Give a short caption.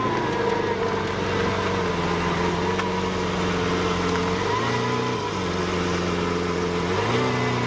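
Lamborghini Centenario Roadster's 6.5-litre V12 running at low revs while the car is manoeuvred at walking pace.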